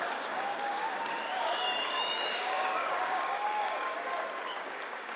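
Theatre audience applauding after a punchline, with a few voices cheering over the clapping. The applause slowly fades toward the end.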